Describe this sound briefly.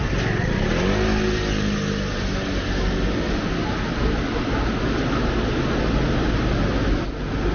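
City street traffic: vehicle engines running and passing steadily.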